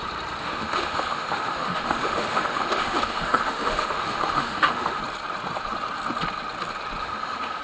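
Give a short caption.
Honda motorcycle engine running steadily at low speed, with scattered sharp clicks and knocks as the bike rolls over rough ground beside the rails.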